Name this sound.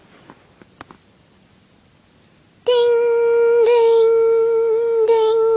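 humming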